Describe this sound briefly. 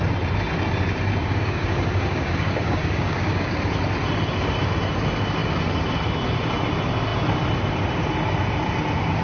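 Vehicle engine running steadily with a low hum throughout.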